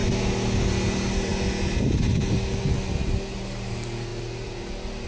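Steady low mechanical hum with a low rumble, picked up by phone microphones during a handheld walking video test; the rumble eases about three and a half seconds in while the hum carries on.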